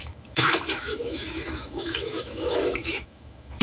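A metal spoon stirring chicken and dumplings in an enamel pot, giving a soft, uneven rubbing and scraping. Near the end it is tapped against the pot with a few sharp, ringing clinks.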